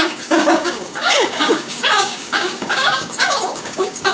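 Small black dog yipping and whining in short, repeated cries with quick rises and falls in pitch.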